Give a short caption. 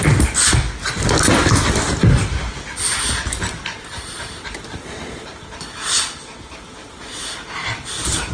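An English Bulldog and a Jack Russell Terrier mix play-fighting: scuffling, panting and paws scrambling, with many sharp knocks and bumps.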